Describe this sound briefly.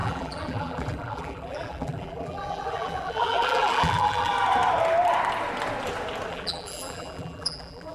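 Indoor basketball game in a large echoing hall: a basketball bouncing on the hardwood court, with players shouting to each other.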